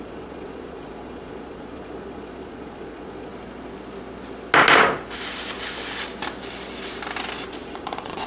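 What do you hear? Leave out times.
Thick coconut-milk and brown-sugar sauce pours faintly from a glass bowl into a glass baking dish.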